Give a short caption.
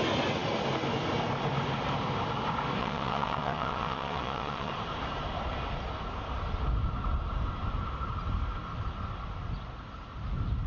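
Electric passenger train sounding two blasts of its horn at two different pitches as it approaches.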